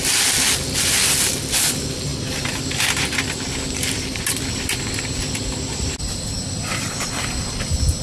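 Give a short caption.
Insects shrilling high and steady.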